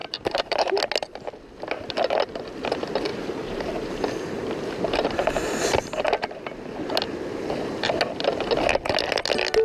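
Wading legs splashing and sloshing through shallow river rapids, with irregular close knocks and scrapes against the microphone throughout.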